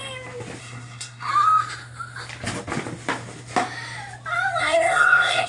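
A young girl's wordless, high-pitched excited squeal, held as a long wavering note for about a second and a half near the end, with a shorter one a moment before. Earlier come a few knocks and rustles of cardboard and packaging as she digs through the box.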